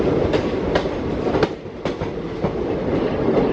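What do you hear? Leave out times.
Indian Railways intercity express passenger coach running on the line: a loud, steady rumble of wheels on rail with frequent clicks as the wheels pass over rail joints.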